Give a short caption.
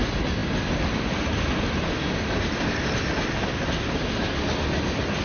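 Freight cars of a long CSX mixed freight train rolling past close by, boxcars and centerbeam lumber flatcars, making a steady rumble and clatter of steel wheels on the rails.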